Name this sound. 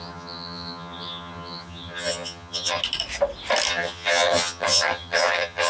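ratchet wrench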